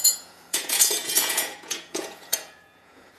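Metal tyre levers clinking and scraping against a spoked enduro wheel rim as they are pulled out of the tyre bead: several sharp clinks, with a rough scraping stretch about half a second in.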